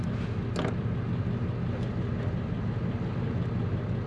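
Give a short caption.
Steady low mechanical hum in the background.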